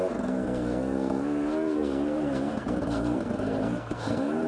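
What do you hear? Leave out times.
Two-stroke Husqvarna TE250 dirt bike engine revving up and down in quick, repeated throttle blips while riding rough single track.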